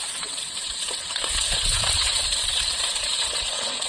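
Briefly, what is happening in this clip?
Masala-coated fish pieces sizzling as they deep-fry in hot oil in a steel kadai: a steady, dense hiss with small sharp pops.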